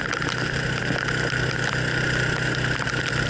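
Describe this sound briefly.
Small 5.5 hp petrol engine driving a boat's tiller-steered motor, running steadily under way, with water rushing past the hull.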